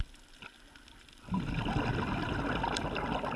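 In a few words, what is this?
scuba regulator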